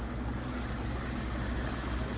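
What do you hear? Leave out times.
A small motorboat's engine running steadily under way.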